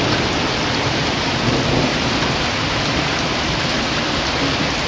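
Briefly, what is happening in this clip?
Steady rain falling during a thunderstorm.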